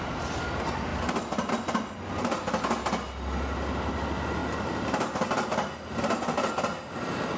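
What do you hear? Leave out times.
Metra bilevel commuter coaches rolling past, wheels clicking over the rail joints.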